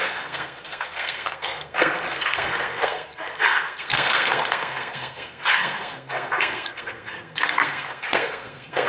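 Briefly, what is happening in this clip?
Long-nardy (backgammon) play.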